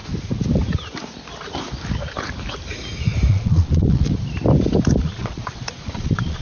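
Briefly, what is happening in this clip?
A pony eating a carrot with its muzzle right at the microphone.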